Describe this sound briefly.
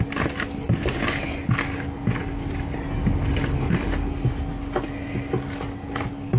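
Wooden spoon scraping and tapping against a plastic mixing bowl as thick cake batter is scraped out into a tin: a run of irregular soft taps and scrapes.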